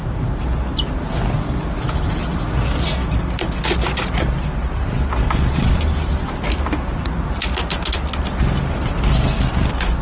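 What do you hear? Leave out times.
Great tits landing on and hopping about a plastic-bottle bird trap: scattered light taps and clicks of feet and beaks on the plastic and plywood, several brief wing flutters, and three short high calls.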